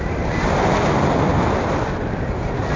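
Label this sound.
wind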